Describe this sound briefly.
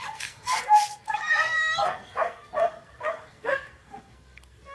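Cats meowing.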